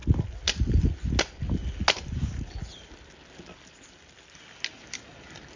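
Scattered sharp knocks and taps, irregularly spaced, over a low rumble that fades out about two and a half seconds in.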